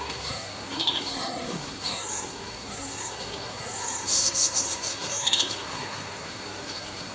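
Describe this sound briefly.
Small songbirds calling and twittering: scattered short high chirps and thin down-slurred notes.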